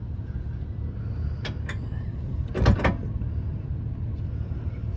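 An SUV engine idling with a steady low rumble. Two sharp clicks come about two seconds in, and a louder double knock, the loudest sound, comes about three seconds in.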